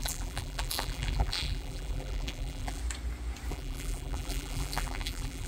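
Young Doberman puppies nursing: faint irregular suckling clicks and smacks, a few of them sharper, over a low steady hum.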